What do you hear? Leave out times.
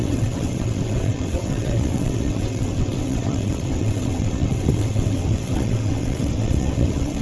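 1912 Foden 7NHP compound steam traction engine running while standing still, its motion working over in a steady, continuous mechanical run with a low hum.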